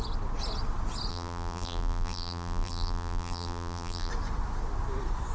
Plymouth, UK - Sparrows, Kinterbury Creek
7 December 2013